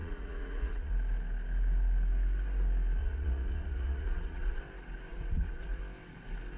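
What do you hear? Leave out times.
Off-road ride down a rough dirt trail heard from a camera mounted on the rider or bike: frequent knocks and rattles as it jolts over bumps, wind rumble on the microphone, and a pitched drone that keeps rising and falling in pitch.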